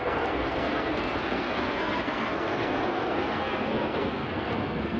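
Formation of Alpha Jet trainers flying past, their jet engines making a steady, loud roar.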